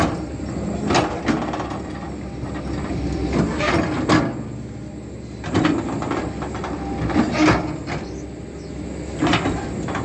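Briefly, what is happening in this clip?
Caterpillar hydraulic excavator working as it digs.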